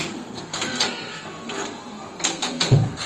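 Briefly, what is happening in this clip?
Sheet-metal clinks and knocks as a split AC outdoor unit is handled onto its steel wall bracket.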